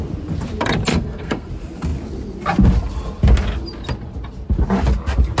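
Footsteps on a steel grate walkway, then a wooden loft door being unlatched and opened. A few scattered thumps and clicks, the loudest near the end.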